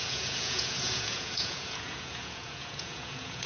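Batter-coated kepok banana frying in hot oil in a wok: a steady sizzle with a few sharp crackles.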